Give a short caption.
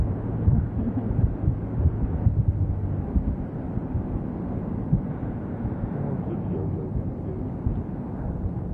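Rushing water of a mountain stream pouring over rocks.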